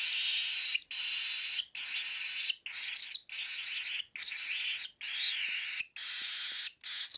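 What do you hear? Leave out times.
Three-week-old cockatiel chicks food-begging while being hand-fed.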